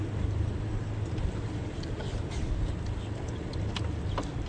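Boat's outboard motor running steadily at low speed, with wind noise and a few faint clicks about four seconds in.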